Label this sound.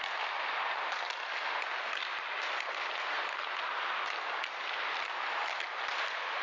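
hockey puck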